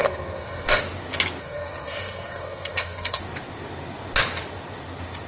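Click-type torque wrench clicking twice, about three and a half seconds apart, each click the sign that a pump strap nut has reached its set torque, with a few lighter metal ticks between.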